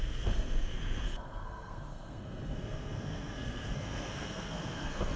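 Wind buffeting the microphone in a steady low rumble over waves breaking and washing up the beach.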